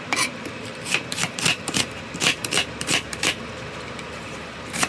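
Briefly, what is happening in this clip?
Kitchen knife chopping a red onion, the blade tapping down on the cutting board.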